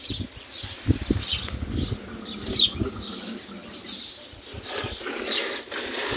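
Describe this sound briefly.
A camel being milked by hand into a steel bowl.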